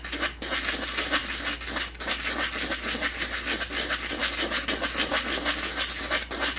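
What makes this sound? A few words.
putty knife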